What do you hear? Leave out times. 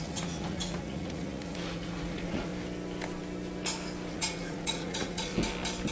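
A cat moving about on a small aquarium.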